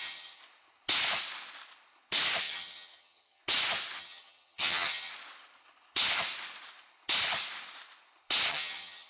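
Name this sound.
carbine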